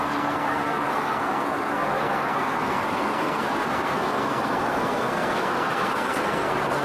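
Steady city traffic noise with a faint low engine hum running under it.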